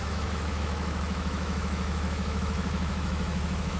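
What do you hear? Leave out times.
Fire engine's diesel engine running steadily, a constant low hum.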